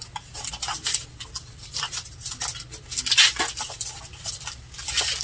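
Packaging rustling and crinkling as it is handled in the hands: a run of short scratchy rustles, with one sharp crackle about three seconds in.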